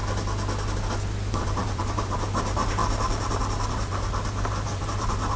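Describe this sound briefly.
Coloured pencil scratching on drawing paper in small shading strokes, over a steady low hum.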